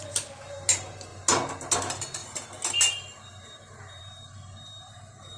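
A metal spatula knocks and scrapes in an aluminium kadai, with several sharp clicks in the first three seconds. After that comes a steady, even sizzle of whole cumin seeds and a bay leaf frying in hot oil.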